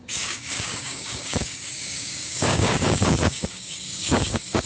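Compressed-air blow gun hissing as it blows dust out of a Bajaj RE's pleated paper air filter element. There is a short blast at the start, then steady blowing that rises and falls in strength.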